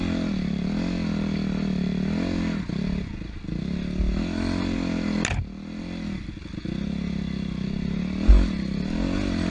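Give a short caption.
250-class dirt bike engine revving up and down as it is ridden off-road, with clatter from the bike.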